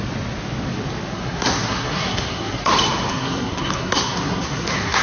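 Tennis ball struck back and forth in a rally, starting with a serve: four sharp pops about a second apart, the second the loudest with a brief ringing ping. A steady low hum runs underneath.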